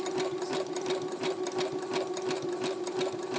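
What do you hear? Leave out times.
Electric home sewing machine running steadily while stitching a zigzag seam through folded cotton: a constant motor hum with a fast, even clatter of needle strokes.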